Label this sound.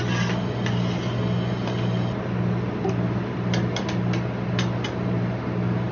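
spatula scraping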